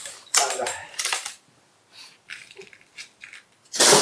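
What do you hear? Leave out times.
Break-barrel air rifle being handled and cocked: a run of light clicks and rustles.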